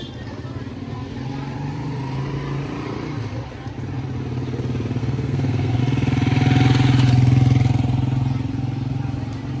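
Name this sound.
motorcycle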